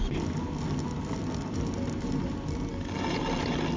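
Tabletop wet grinder running steadily: its two stone rollers turn in the steel drum, grinding soaked boiled rice with milk and sugar into a thick batter, with a steady motor hum and rolling rattle.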